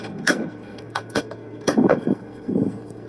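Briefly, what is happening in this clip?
Sharp, irregular cracks and clicks, about a dozen, as pliers grip and snap away pieces of a yellow XT60 plastic connector, with metal tool clinks and glove rustle between them.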